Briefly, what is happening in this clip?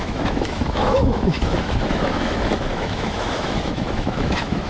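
Trek Rail electric mountain bike ridden down a slippery, muddy, snow-covered trail: a steady rumble of tyres over rough ground with rattling and knocks from bumps.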